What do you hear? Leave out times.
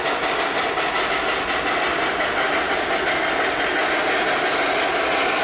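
Baldwin 2-8-0 Consolidation steam locomotive No. 734 working hard as it approaches.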